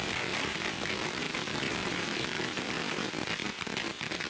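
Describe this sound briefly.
Ground firework fountains spraying sparks: a steady hiss thick with fine crackles.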